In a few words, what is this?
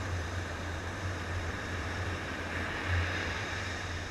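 wind and surf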